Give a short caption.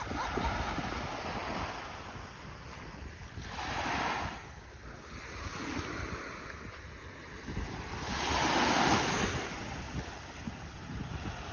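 Surf washing onto a sandy beach.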